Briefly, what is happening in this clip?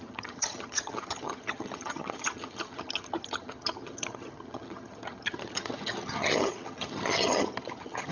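Close-miked eating of spiced goat-head meat.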